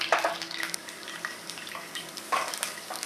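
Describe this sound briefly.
Garlic cloves sizzling in olive oil in a nonstick frying pan, stirred with a wooden spoon that knocks against the pan now and then.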